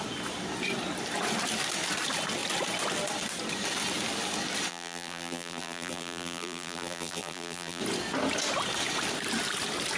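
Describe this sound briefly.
A hand stirring and swishing a milk mixture in a steel basin, making a steady wet sloshing and squelching with many small clicks and scrapes against the metal.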